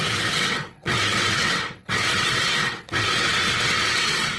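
Electric mini chopper run in short pulses, its blade whirring through onion and garlic: four bursts of about a second each with brief pauses between, the last one a little longer.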